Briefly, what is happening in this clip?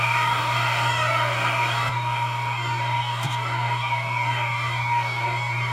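Steady machine hum from the soldering bench equipment, a board preheater's fan and a soldering station running.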